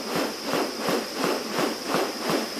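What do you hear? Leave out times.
Male riflebird in courtship display.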